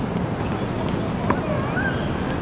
In track and field, Running sound, Sound from tennis
Zoom H2n MS+XY